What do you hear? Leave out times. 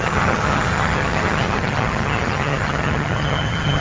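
Steady hum of distant city traffic.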